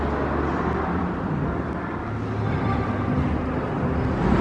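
Steady low rumble and hiss of background noise, growing louder near the end.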